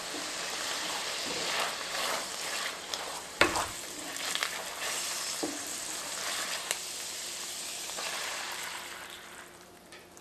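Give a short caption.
Calabrian chili paste sizzling and frying in hot melted butter in an enameled cast-iron pan, with stirring and a few sharp taps of the utensil on the pan.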